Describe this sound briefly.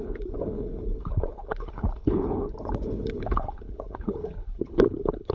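Underwater sound picked up by an action camera in its waterproof housing: a muffled low rumble of moving water, broken by irregular clicks and knocks.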